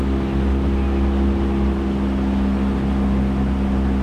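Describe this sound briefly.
Outboard motor of a small aluminium tinny running steadily at speed, with water rushing along the hull. The engine note shifts a couple of times.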